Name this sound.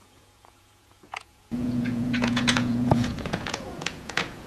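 door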